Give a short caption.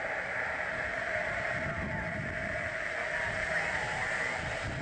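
Single-sideband receiver audio from the FO-29 satellite's downlink on a Yaesu FT-817ND: garbled voices of other stations coming through the transponder.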